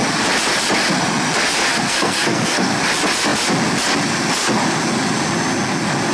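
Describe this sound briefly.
Jet engines of jet-powered drag cars running loudly.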